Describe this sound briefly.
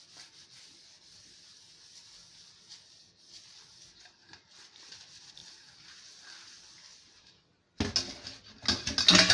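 Dish sponge scrubbing a soapy stainless steel bowl, a faint steady rubbing.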